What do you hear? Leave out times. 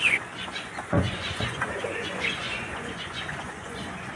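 Small birds chirping now and then.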